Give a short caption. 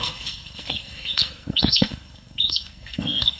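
Yellow-footed green pigeon chick giving about six short, high calls, each bending up and down in pitch: the calling of a hungry chick.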